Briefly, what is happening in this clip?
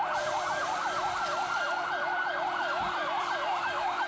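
Several emergency vehicle sirens.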